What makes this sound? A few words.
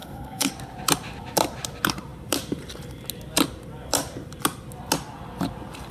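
slime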